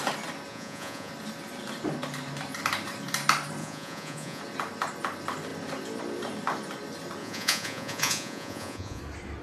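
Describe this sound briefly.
Motorcycle seat being pressed down and fitted back into place on a Harley-Davidson Street Rod 750: a scattering of faint, irregular clicks and light knocks.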